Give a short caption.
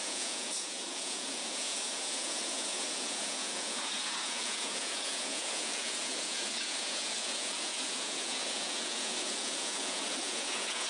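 Storm-force wind blowing hard and steadily through trees and around buildings, with a few faint knocks from flying debris.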